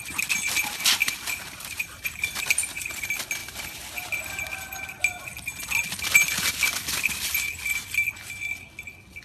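Two dogs chasing and play-wrestling over dry leaves and grass: irregular scuffling and leaf-crunching, with short animal vocal sounds, loudest about half a second in and again past the middle. A steady thin high tone runs underneath.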